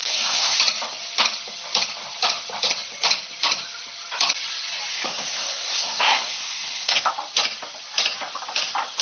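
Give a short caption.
A power tool's motor runs steadily with a whine of several held tones.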